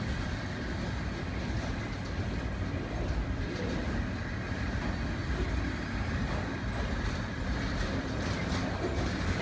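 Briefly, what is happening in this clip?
Loaded freight flatcars rolling past close by: a steady rumble of steel wheels on rail with some clicking over the rail joints and a faint thin steady tone above it.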